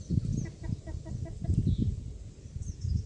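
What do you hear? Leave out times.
Hens and a rooster clucking as they forage.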